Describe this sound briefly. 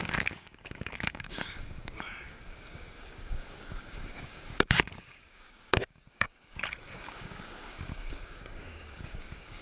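White water rushing and splashing around a kayak running rapids, with waves breaking over the deck and washing over the microphone.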